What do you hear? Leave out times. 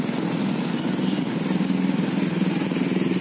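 Motorcycle engines running and passing along a street, a steady low hum throughout, with people's voices calling out over it.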